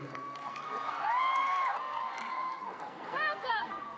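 Concert crowd cheering and screaming, with several long high-pitched sustained screams; the loudest comes about one and a half seconds in, and shorter wavering shrieks follow near the end.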